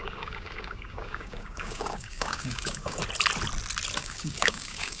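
Water splashing and trickling, with scattered small irregular clicks and knocks.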